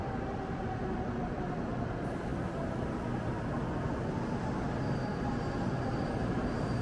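N700-series Shinkansen bullet train pulling into the platform and slowing: a steady rush of air and running noise from the passing cars, with a faint motor whine that falls in pitch as it brakes.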